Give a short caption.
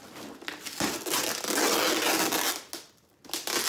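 Packing tape being ripped off the top of a cardboard box.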